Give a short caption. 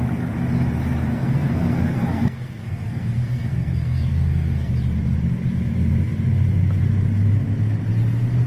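A steady low motor drone made of several held low pitches, like an engine idling.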